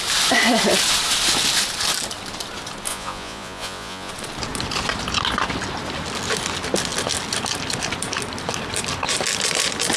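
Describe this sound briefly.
Crinkling and rustling of material being handled, with scattered light clicks and taps.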